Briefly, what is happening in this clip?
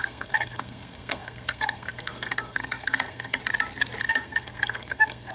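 A metal spoon stirring peanut butter and water in a glass measuring jug, clinking irregularly against the glass many times, over a steady low hum.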